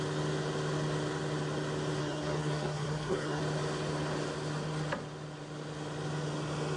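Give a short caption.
Manitou MT1440 telehandler's diesel engine running steadily.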